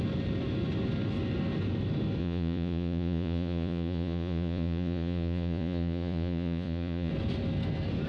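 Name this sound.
jet engine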